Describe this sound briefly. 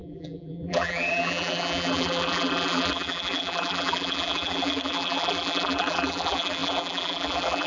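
Electric hand mixer running steadily, its beaters whipping instant coffee, powdered sugar and cold water in a glass bowl for dalgona coffee cream.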